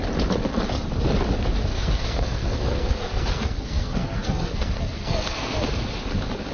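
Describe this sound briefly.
Wind buffeting the microphone over the noise of an Orbea Wild FS e-mountain bike descending a trail, its tyres rolling over dry fallen leaves and the bike rattling over the rough ground.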